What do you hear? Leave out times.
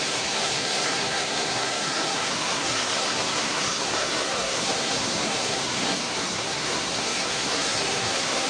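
Waterfall rushing: a loud, steady roar of falling water, with a few faint high held tones over it now and then.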